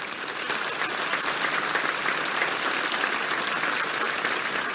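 A crowd applauding steadily, an even wash of clapping with no single claps standing out.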